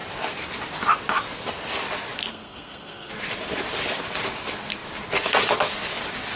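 Paper towel rustling and crumpling in the hands as a paintbrush is wiped on it, with a few light taps; the loudest crumpling comes about five seconds in.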